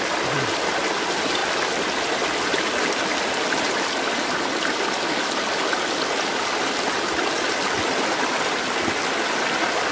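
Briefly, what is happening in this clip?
Fast-flowing stream rushing and splashing over rocks, a steady rush of white water.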